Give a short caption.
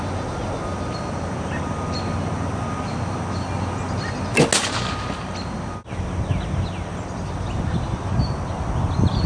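Arrows striking a laminated linen linothorax cuirass.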